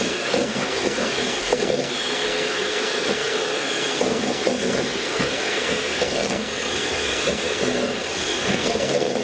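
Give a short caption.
Electric hand mixer running steadily, its beaters churning through butter and brown sugar in a stainless steel bowl while creaming them together.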